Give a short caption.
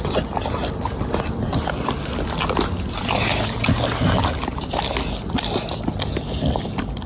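Bulldog-type dog chewing and biting a whole raw black chicken: wet crunching with many quick sharp clicks of teeth on bone.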